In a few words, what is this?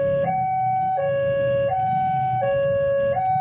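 level crossing alarm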